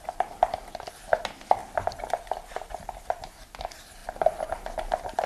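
Wooden stir stick quickly mixing two-part polyurethane foam (Part A just added to Part B) in a plastic mixing cup: rapid, faint scraping and ticking against the cup walls, with a short lull about two and a half seconds in. The mixing is fast because the foam starts reacting as soon as Part A goes in.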